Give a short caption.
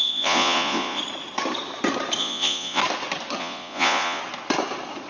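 Badminton rally.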